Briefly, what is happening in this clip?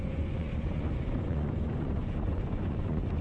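Wind buffeting a GoPro Hero 7's microphone and tyre noise as a mountain bike rolls along a concrete road.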